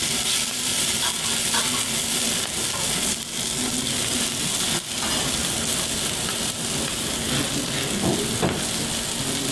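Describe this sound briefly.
Seafood frying on a hot stainless-steel flat-top griddle: a steady sizzle, with a few light taps and scrapes of a metal spoon on the griddle. A faint steady hum lies underneath.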